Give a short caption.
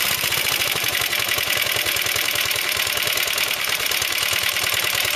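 Suffolk Iron Foundry 75G14 single-cylinder four-stroke side-valve petrol engine on a Suffolk Colt cylinder mower, running steadily with a fast, even exhaust beat through its replacement silencer.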